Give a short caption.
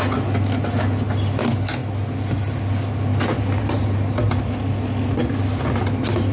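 Cardboard packaging being handled: a box lid and flaps opened and inner boxes lifted out and set down, giving scattered taps, knocks and scrapes of card. A steady low hum runs underneath.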